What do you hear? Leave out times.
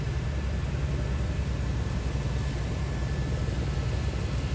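Helicopter in flight heard from inside the cabin: a loud, steady low drone from the rotor and engine, with a faint high whine held throughout.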